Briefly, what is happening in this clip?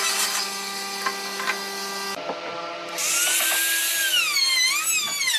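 Bandsaw running with a steady hum, its blade cutting a curved line through a wooden board in several passes, each raising a rushing noise.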